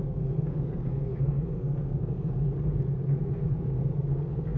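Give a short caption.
Steady wind rumble on a bicycle-mounted action camera's microphone, mixed with road-bike tyres humming on asphalt, at about 24 mph.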